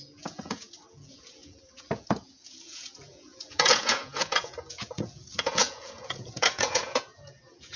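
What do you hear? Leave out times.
Bowls, a kitchen knife and a wooden cutting board knocking and clattering on a table.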